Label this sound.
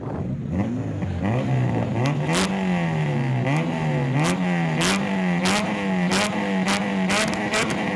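car engine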